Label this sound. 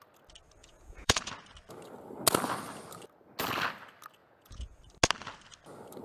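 shotgun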